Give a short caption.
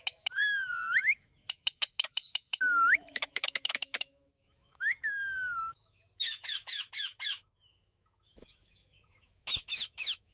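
Indian ringneck parakeets calling.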